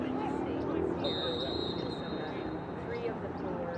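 A referee's whistle blown once, a single steady high blast of about a second starting a little over a second in, over distant shouting from players and spectators.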